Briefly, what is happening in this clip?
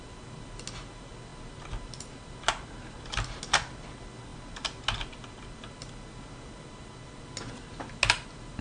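Computer keyboard keys tapped one at a time in scattered, faint clicks with uneven pauses between them, as single shortcut keys are pressed.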